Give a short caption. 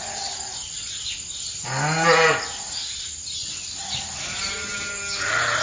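Sheep bleating repeatedly: about ten wavering bleats from the flock.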